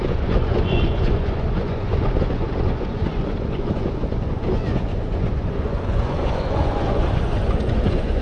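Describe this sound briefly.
Tyres of a Scott eRide e-bike rolling over interlocking brick paving, giving a steady rattling rumble, with wind noise on the handlebar microphone.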